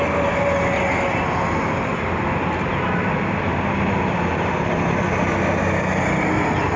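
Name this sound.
road traffic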